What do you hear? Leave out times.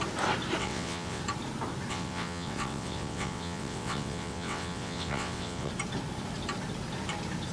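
Seth Thomas Brookfield banjo wall clock's pendulum movement ticking steadily, the escapement beating at an even rate.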